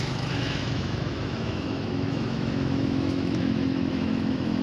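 Motor scooter engine running close by, a steady hum that grows slightly louder.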